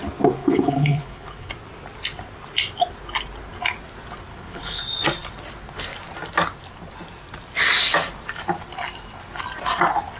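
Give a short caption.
Close-miked eating sounds: wet chewing and mouth smacks as a person eats rice mixed with paneer masala by hand. Short clicks come irregularly, with a couple of longer, louder smacks.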